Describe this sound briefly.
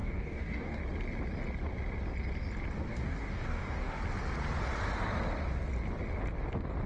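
Steady low rumble of wind and road noise picked up by a bicycle-mounted microphone as the bike rolls along.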